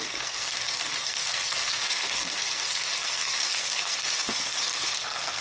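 Food cooking in a square aluminium pot on a lit gas camp stove. It makes a steady sizzling hiss with a few faint pops.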